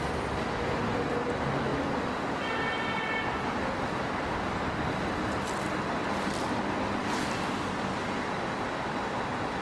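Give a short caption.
Steady loud noise of motor vehicle engines and road traffic.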